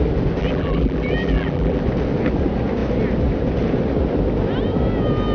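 A rock avalanche pouring down a snowy mountainside: a continuous deep rumble. Faint high voices exclaim over it about a second or two in and again near the end.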